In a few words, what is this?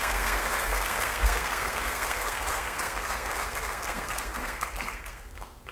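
crowd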